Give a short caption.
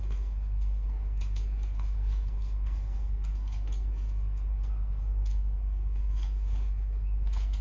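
Scissors snipping through folded paper in short, irregular cuts, over a steady low hum.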